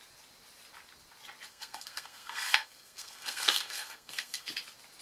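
Hands handling plastic packaging: a run of irregular rustles, crinkles and small clicks that starts about one and a half seconds in and is loudest about two and a half and three and a half seconds in.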